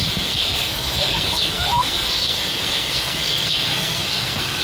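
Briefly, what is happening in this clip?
Free-range hens and a rooster clucking quietly now and then.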